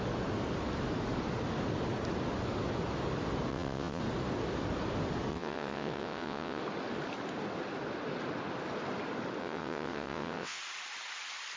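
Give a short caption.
Loud, steady rush of a mountain stream's water close to the microphone.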